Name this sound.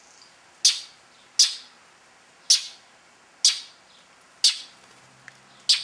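mockingbird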